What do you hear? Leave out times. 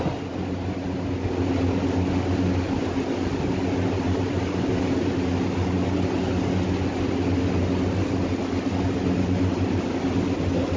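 Steady low mechanical drone with a constant hum, a motor or machine running without change.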